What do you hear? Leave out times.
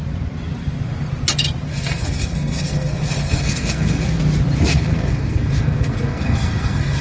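Steady low rumble of street traffic, with a few sharp clicks and knocks.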